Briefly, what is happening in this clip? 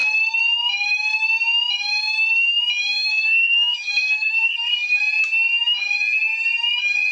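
Fire alarm sounders going off in a full system test.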